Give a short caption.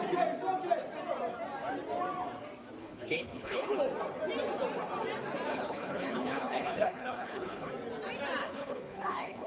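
Crowd chatter: many people talking at once in a packed indoor lobby, a steady babble of overlapping voices.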